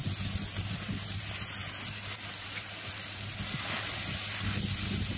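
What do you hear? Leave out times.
Oxy-fuel gas cutting torch hissing steadily as it cuts thick steel plate.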